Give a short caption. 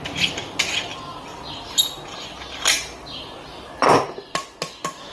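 Metal clicks and clinks from a chrome sink tap being handled and twisted apart by hand.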